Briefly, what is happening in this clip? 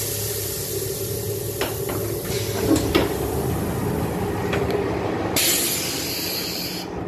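ÖBB class 5047 diesel railcar running into a station.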